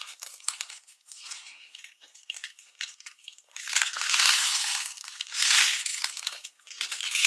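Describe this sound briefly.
Close-miked chewing and crunching of tiny hard candies, likely Nerds.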